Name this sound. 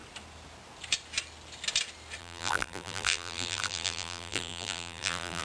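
wood chipper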